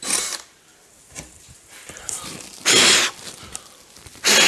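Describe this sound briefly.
A person blowing hard through pursed lips to clear plasterboard dust from a freshly cut hole.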